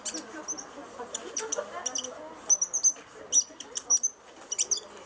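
Marker pen squeaking and scratching across a glossy autograph photo in short, quick strokes, over a low murmur of voices.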